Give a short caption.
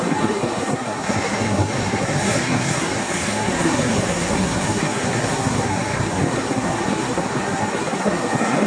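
Steam locomotive C58 239 working slowly during shunting, heard as a steady low rumble mixed with wind on the microphone.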